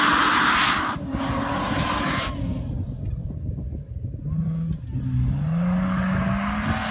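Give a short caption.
Supercharged engine of a two-door Jeep Wrangler revving hard in two surges, a high supercharger whine rising with the revs over the engine note, with a loud rushing hiss under each surge. The revving eases off in between.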